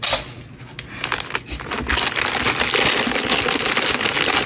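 Clear plastic kit parts bags crinkling as hands handle them. One sharp rustle comes about a quarter second in, then near-continuous crinkling builds from about a second in.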